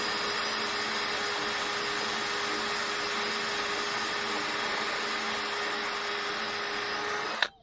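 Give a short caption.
Cordless drill boring through the steel wall of a smoker's cooking chamber.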